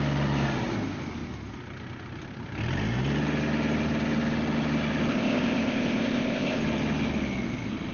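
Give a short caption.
Kubota L5018 tractor's diesel engine running under load with a rotary tiller churning a wet paddy field.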